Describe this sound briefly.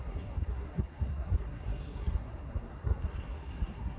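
Several songbirds chirping in short high notes, scattered throughout, over a steady low outdoor rumble.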